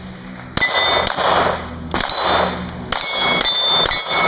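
Six handgun shots fired in quick succession over about three and a half seconds, starting almost a second in, each followed by the ringing clang of a struck steel target plate.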